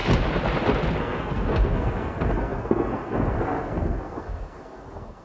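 A thunderclap breaks suddenly and rumbles away, fading over about five seconds.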